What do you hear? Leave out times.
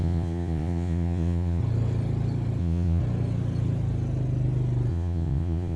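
Four-wheeler (ATV) engine running as it rides a bumpy trail, its pitch rising and falling with the throttle, with a few knocks from the bumps.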